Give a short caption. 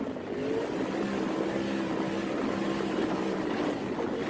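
Turbocharged side-by-side UTV engine being driven hard on a dirt track, its pitch repeatedly climbing and dropping back as the throttle is worked over the rough ground.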